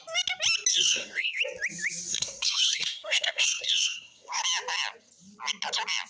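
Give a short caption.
Rose-ringed parakeet (Indian ringneck) chattering in short, high, squeaky phrases, with warbling whistles mixed with talk-like babble.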